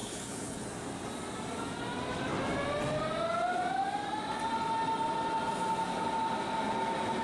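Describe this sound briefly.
Berlin S-Bahn electric train pulling out, its traction motors whining. Over a steady rumble.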